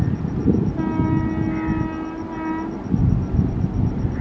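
WAP-4 electric locomotive's horn sounding one steady blast of about two seconds, starting about a second in, over a low rumble.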